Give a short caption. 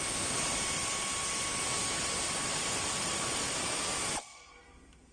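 Air ratchet running down camshaft bearing cap bolts.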